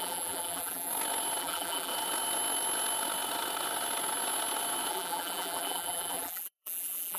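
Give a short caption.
CNC milling machine with an end mill running and cutting a shallow pocket in a metal plate: a steady machining noise with a high whine.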